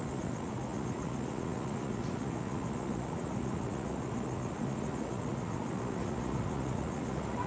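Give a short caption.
Steady low rumble of distant city traffic.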